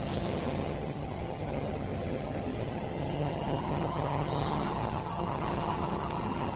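Electric go-kart driven at speed on a smooth indoor track, heard from the driver's seat: a steady rumble of chassis and tyres, briefly louder about three and a half seconds in.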